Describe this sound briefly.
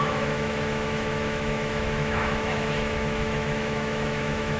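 Low, steady electrical hum made of several steady tones.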